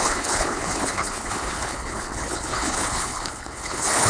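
Nylon tent fly rustling and swishing as it is pulled and spread over a bivy tent, with a brighter swish near the end.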